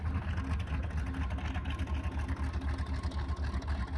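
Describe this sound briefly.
Piston aircraft engine running steadily at low power, a low, evenly pulsing drone.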